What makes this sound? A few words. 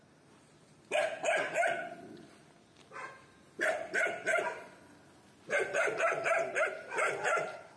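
dog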